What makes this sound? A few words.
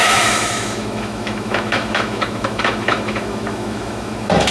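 hand mixer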